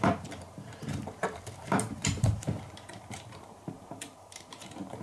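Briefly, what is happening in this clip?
K'nex plastic rods and connectors clicking and snapping together by hand, with irregular light clicks and knocks as the pieces are handled.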